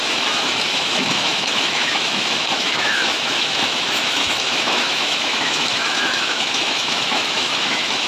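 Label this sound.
rain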